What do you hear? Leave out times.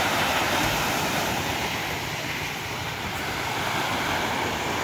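Sea water washing against the shore with wind on the microphone, a steady noise that swells and eases, over a faint low steady hum.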